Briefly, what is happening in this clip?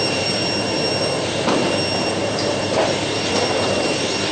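Canister vacuum cleaner running steadily with a high-pitched motor whine as its floor head is pushed over carpet.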